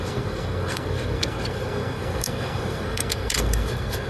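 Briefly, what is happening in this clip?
Scattered sharp clicks and light scraping of a screwdriver working at a fuse in a car's battery-terminal fuse box to remove it, over a steady low hum.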